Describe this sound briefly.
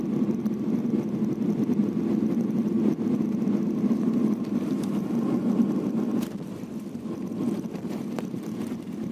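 Steady low rumble of a jet airliner's engines and rushing air heard from inside the cabin during landing and the rollout on the runway.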